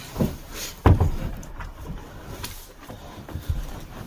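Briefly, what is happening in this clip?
A heavy battery, about 100 pounds, being handled and shifted into its compartment: irregular knocks and thumps with handling noise.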